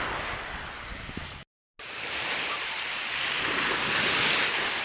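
Sea surf breaking and rushing over the shallows, with children splashing in the waves. The sound drops out completely for a moment about one and a half seconds in.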